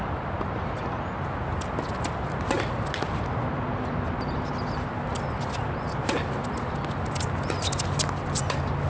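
Steady murmur of a tennis venue, with a single sharp knock about two and a half seconds in and another later, then a quick run of short sharp clicks near the end.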